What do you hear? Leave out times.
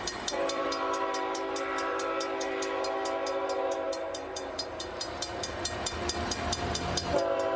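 Approaching diesel freight locomotive sounding its horn in long blasts, a chord of several steady notes, over the running of the locomotives and the rumble of the train.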